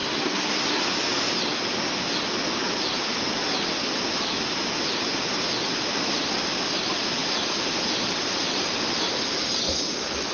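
Spring water rushing and splashing in a steady, loud flow, with a high pulsing call repeating about three times every two seconds above it.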